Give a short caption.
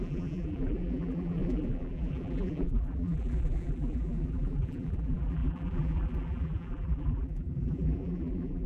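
Airflow of a tandem paraglider in flight buffeting the camera microphone: a loud, steady wind rumble that rises and falls.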